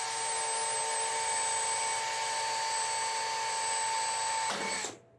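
Cordless drill running at a steady pitch for about five seconds, drilling a hole in the mower's engine cover. A brief clatter just before it stops, likely the bit slipping in the chuck.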